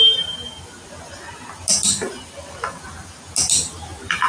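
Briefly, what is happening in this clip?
Computer mouse clicks.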